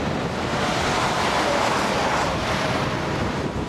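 Wind buffeting the camera microphone, a steady rushing noise that swells about a second in and eases off again near three seconds.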